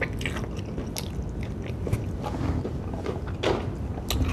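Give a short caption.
Close-up eating of fried chicken off the bone: biting and chewing, with irregular short wet clicks from the mouth.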